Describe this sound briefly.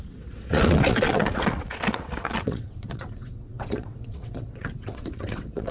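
Handling noises in a small aluminium fishing boat.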